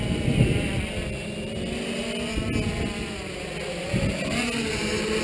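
Tarot FY680 hexacopter's six brushless motors and 12-inch carbon propellers buzzing as it comes down to land under a heavy load, the pitch sliding up and down with the throttle. Gusty wind rumbles on the microphone throughout.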